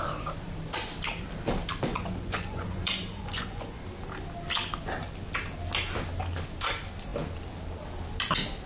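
Close-up eating sounds: irregular wet smacks and clicks of the mouth and lips while chewing food from the soup, sucking on it and licking soup from the fingers.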